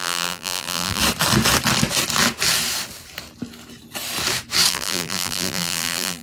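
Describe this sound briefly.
Large kitchen knife cutting through the stalk end of a freshly cooked ear of corn in its husk.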